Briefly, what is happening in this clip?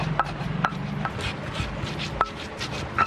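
Stone pestle crushing and grinding raw shallots, garlic, chillies and spices in a stone mortar (cobek and ulekan): irregular sharp knocks of stone on stone with scraping rubs between them, as the spice paste is ground smooth.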